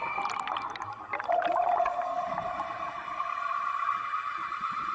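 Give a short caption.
Electric drive motor and propeller of an RC model submarine heard underwater: a steady whine made of several fixed tones.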